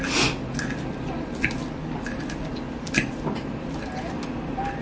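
Close-miked eating sounds: wet chewing and mouth sounds, with a handful of short, sharp clicks as a fork picks through salad on the plate.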